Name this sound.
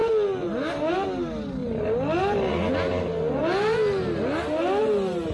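motorcycle engine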